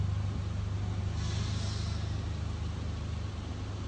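A steady low mechanical hum runs throughout, with a short high hiss about one and a half seconds in.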